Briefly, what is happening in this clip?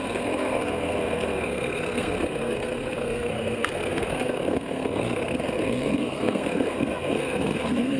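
Dirt bike engine running under the rider, revving up and down over rough off-road ground.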